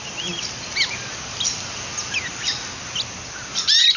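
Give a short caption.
Golden-shouldered parrot calling: faint scattered chirps.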